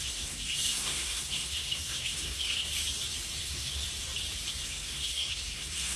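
Fish meat frying in hot oil in a wok: a steady sizzle with fine crackling throughout.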